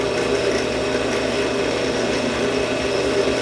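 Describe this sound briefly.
Drill press running steadily with a small diamond bit in its chuck, grinding at the edges of the valve hole in a tiny model-engine piston held against it by hand.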